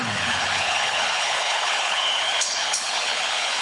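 Arena crowd noise, a steady mass of cheering and clapping, broken near the end by two quick strikes of the ring bell, the signal that starts the final round.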